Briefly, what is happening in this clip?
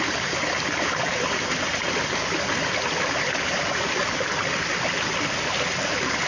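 Small rocky stream spilling down a low cascade between boulders into a shallow pool: steady babbling, splashing water.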